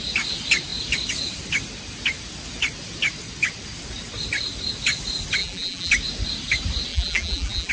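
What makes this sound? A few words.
insects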